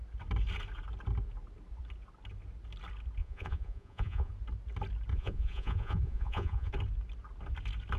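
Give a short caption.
Canoe being paddled: water splashing and lapping against the hull with the paddle strokes, over a gusting low rumble of wind on the microphone.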